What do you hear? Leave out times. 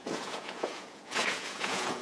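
Camera gear being handled and unpacked from a soft camera bag: rustling of the bag's fabric, with many quick clicks and knocks as the camera body and accessories are lifted out and set down on a wooden table.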